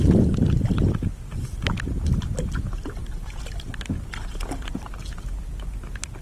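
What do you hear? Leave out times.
Water sloshing and lapping against a plastic kayak hull, with wind rumbling on the microphone and scattered small knocks and clicks from the boat.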